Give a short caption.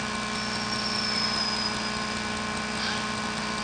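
A steady low mechanical drone.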